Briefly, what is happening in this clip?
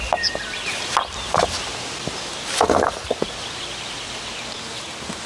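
Stones being set down by hand and knocked against one another on dirt ground: a series of sharp clacks and knocks.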